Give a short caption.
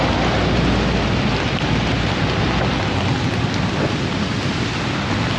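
Heavy rain falling steadily, a constant hiss with a few light drop taps.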